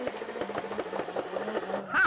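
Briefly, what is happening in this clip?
Man whooping and laughing loudly while a motorized NERF Rival Nemesis blaster runs and fires foam balls in a rapid, even stream of sharp shots.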